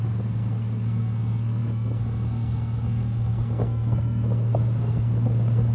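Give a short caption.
Speedboat's inboard engine running steadily at speed, a low even drone, under wind noise on the microphone and the rush of water.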